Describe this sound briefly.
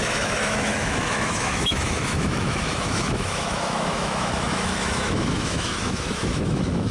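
Boeing 737 jet engines running at low power as the airliner rolls past after landing.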